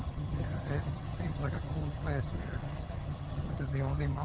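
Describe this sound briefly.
BMW R1200 GSA boxer-twin motorcycle engine running under way, its pitch rising and falling with throttle and gear changes, over steady wind and road noise.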